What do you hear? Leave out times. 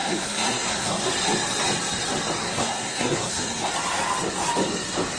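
Caledonian Railway No. 123, a 4-2-2 single-driver steam locomotive, on the move: a steady hiss of steam with irregular knocks and clatter from the engine and train on the rails.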